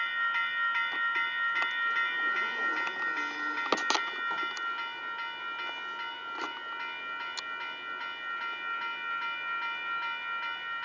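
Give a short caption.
Railroad grade-crossing warning bells ringing in a fast, even, repeating pattern, starting suddenly: the signal that a train is approaching the crossing.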